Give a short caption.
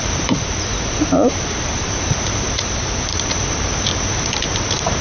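An eggshell is cracked against the rim of a glass jar.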